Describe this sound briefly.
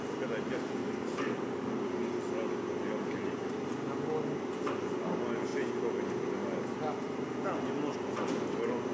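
Dough divider machinery running with a steady hum from its built-in vacuum pump.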